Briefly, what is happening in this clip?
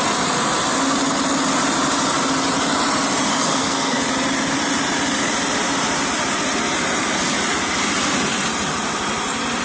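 Engine of a two-wheel hand tractor converted into a mower, running steadily under load, its pitch sagging and recovering slightly as it works through brush.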